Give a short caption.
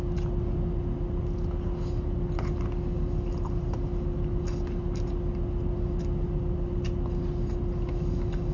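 Steady low drone of a ship's machinery heard inside a crew cabin, with one constant hum note held throughout. Light clicks of a spoon and fork against a plate come through it now and then as noodles are eaten.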